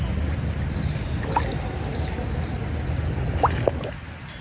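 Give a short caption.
Outdoor ambience: birds chirping now and then over a low steady rumble.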